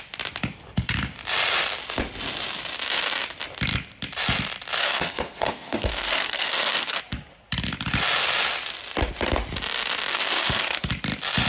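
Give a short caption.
Aerial fireworks going off in a rapid barrage: many sharp bangs of bursting shells over a dense crackle, with a few brief lulls.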